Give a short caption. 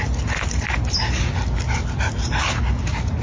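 Miniature schnauzers panting close by, with short, quick scuffling noises scattered throughout.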